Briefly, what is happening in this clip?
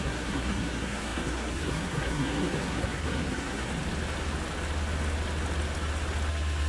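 Steady rain hissing during a thunderstorm.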